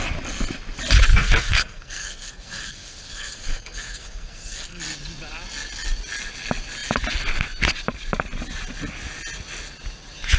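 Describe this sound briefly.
Steady wind and water noise on an offshore fishing boat.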